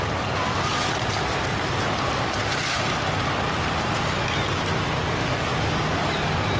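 Dry leaf litter rustling and crackling in short bursts as the monkeys move on it, loudest about two and a half seconds in, over a steady outdoor background hiss.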